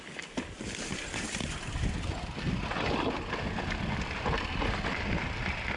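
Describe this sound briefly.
Mountain bike descending rough dirt and rock singletrack: tyres rumbling and crunching over the ground, with many sharp clattering knocks from the bike as it rattles over rocks and roots.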